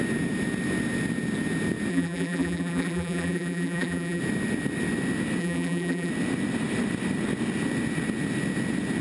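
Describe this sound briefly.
Twin electric motors and propellers of a ParkZone Grand Cruiser RC model plane running steadily at cruise power, heard as a thin constant whine. It is under a loud, even rush of wind over the onboard camera.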